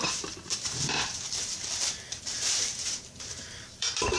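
Glass slow-cooker lids with metal rims being set down onto ceramic crock inserts: a few sharp clinks and knocks, the loudest about a second in.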